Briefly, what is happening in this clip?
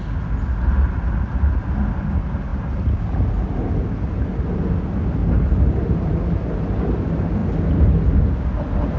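Field-recording soundscape.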